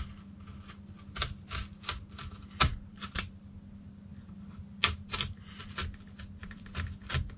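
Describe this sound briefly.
Craft knife cutting a vinyl sticker on a cardboard backing: a run of irregular sharp clicks and scrapes as the blade works through in short strokes.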